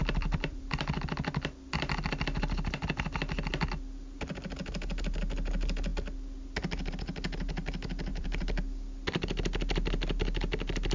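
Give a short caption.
Typing on a QSENN DT35 87 keyboard with its stock Otemu Lime V3 silent tactile switches, PC plate and PBT keycaps.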